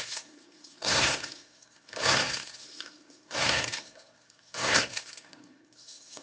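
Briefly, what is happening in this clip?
A ferro rod scraped with the freshly ground spine of a Mora 510 carbon-steel knife, throwing sparks onto feather-stick shavings. A few soft scrapes come first.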